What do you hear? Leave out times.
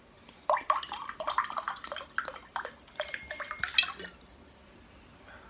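Sparkling mineral water poured from a glass bottle into a glass tumbler.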